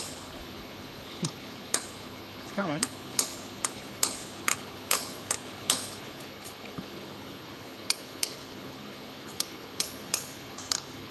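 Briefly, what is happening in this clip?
Hand tools tapping and clinking on the steel parts of a WWII StuG III transmission as it is dismantled.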